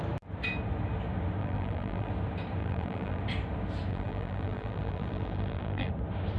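Boat engine running with a steady low drone, heard from on board, with a brief sudden drop-out about half a second in.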